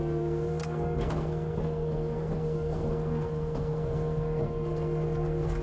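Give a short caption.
Cat 259 skid steer's diesel engine running steadily under load, with a steady hydraulic pump whine, while it cuts a ditch.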